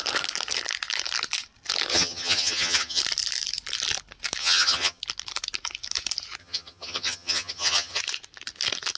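Foil wrapper of a Pokémon booster pack crinkling and tearing as it is worked open by hand, a dense run of crackles with a few brief pauses.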